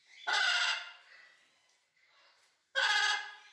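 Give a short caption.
Blue-and-yellow macaw squawking.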